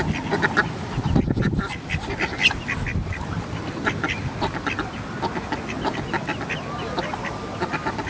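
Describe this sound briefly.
A brood of Muscovy ducklings peeping, many short high calls coming in quick, overlapping runs, over a low rumble.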